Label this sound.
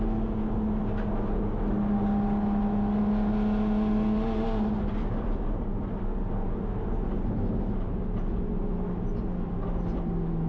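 car engine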